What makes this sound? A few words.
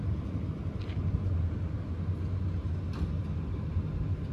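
fire truck engine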